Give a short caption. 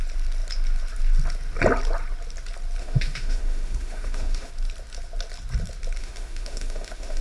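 Underwater sound through a camera housing.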